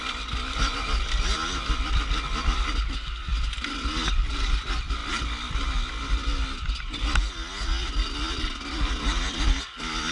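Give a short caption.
Dirt bike engine revving up and falling back over and over as the bike is ridden over rough trail, with a steady low wind rumble on the microphone.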